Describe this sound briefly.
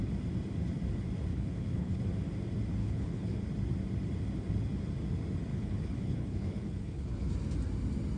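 Steady low rumble of engine and airflow noise inside the cabin of a Boeing 737-700 descending on final approach, heard from a window seat beside one of its CFM56-7B turbofan engines.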